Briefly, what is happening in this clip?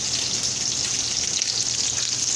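Sliced potatoes and cucumbers frying in oil in skillets on a stovetop: a steady sizzling hiss with scattered small crackles.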